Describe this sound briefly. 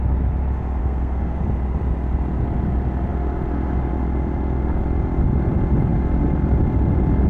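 Small single-cylinder motorcycle engine running under way, its pitch drifting up and down with speed, with wind rumbling over the microphone.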